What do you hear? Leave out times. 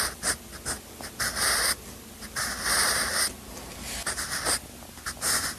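Graphite pencil writing by hand on lined paper: short, irregular scratching strokes with brief pauses between them.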